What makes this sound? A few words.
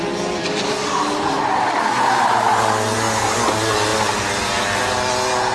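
kart engine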